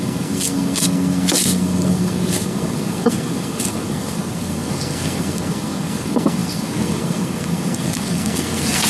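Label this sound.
hen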